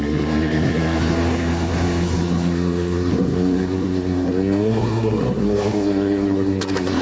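Sport motorcycle engine held at steady revs while the bike is ridden in a wheelie. The revs rise briefly about four and a half seconds in and drop near the end.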